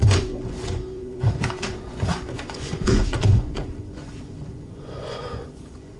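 Knocks and thumps against a wooden panel door: a run of sharp hits, the loudest two about half a second apart a little past the middle, over a faint steady hum.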